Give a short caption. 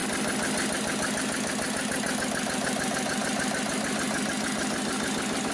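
Lister-clone 10 HP single-cylinder water-cooled diesel flywheel engine running steadily, driving its ST generator head, with an even, rapid beat of firing strokes.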